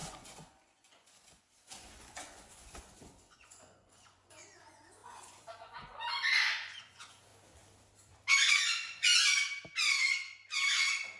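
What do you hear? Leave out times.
Caiques screeching.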